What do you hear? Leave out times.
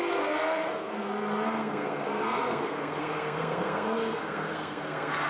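Drift car engine at high revs.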